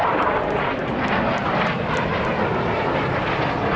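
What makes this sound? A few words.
jet aircraft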